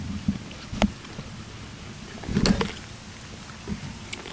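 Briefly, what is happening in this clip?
A lion chewing on a whole raw turkey.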